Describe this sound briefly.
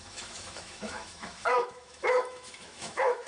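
Dog barking: a few scattered barks early on.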